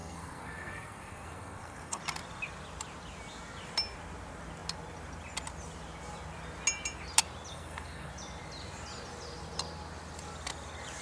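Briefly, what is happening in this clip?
Scattered light clinks of an aluminium Bialetti moka pot knocking against ceramic cups as coffee is poured out, with faint bird chirps in the background.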